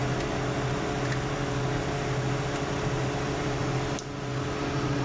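Steady, fan-like machine hum with one sharp click about four seconds in, as the wiring connector is pushed back onto the distributor of the Honda B-series engine.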